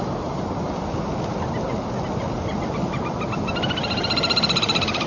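Little grebe giving its long, rapid whinnying trill: it starts faint, swells to its loudest about four seconds in, then fades near the end.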